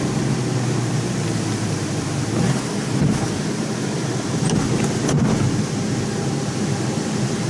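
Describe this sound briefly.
Cabin noise of a Toyota Prado 4WD driving slowly on a rough dirt track: a steady low engine and tyre hum, with a few knocks and rattles as the vehicle jolts over bumps.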